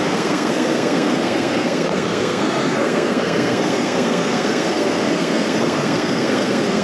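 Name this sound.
flowing water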